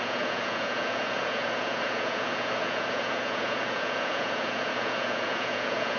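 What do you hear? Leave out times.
Soldering fume extractor's fan running steadily: an even rush of air noise with a faint steady whine in it.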